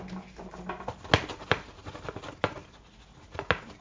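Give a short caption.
Large hake brush swept and dabbed across wet watercolour paper in soft scratchy strokes, with a few sharp taps.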